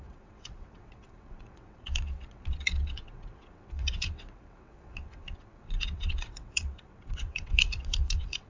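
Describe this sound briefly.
Typing on a computer keyboard: irregular runs of quick key clicks with dull thuds, broken by short pauses.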